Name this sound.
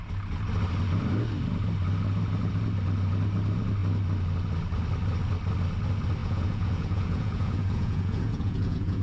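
car engine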